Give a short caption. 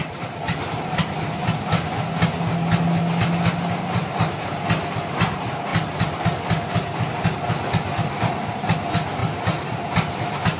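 Band sawmill machinery running with a steady, fast, regular knocking beat.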